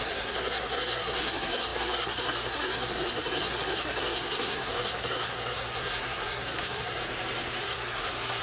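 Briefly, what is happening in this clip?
Model train, a steam locomotive pulling streamlined passenger cars, running steadily along the track and across a bridge, with a steady low hum underneath.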